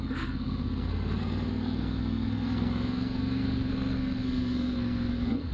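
2011 Yamaha R1's crossplane inline-four engine through a K-Factory titanium race exhaust, pulling in gear with its pitch slowly rising as the bike gathers speed, with a brief break about five seconds in.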